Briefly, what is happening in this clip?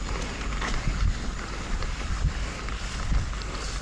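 Wind buffeting an action camera's microphone as a mountain bike rolls along a bumpy dirt and grass singletrack, with scattered knocks and rattles from the bike over the rough ground.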